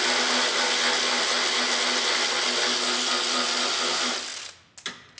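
Cordless electric ratchet running steadily for about five seconds as it backs out a bolt holding a car's front bumper energy absorber, then stopping, followed by a few light clicks.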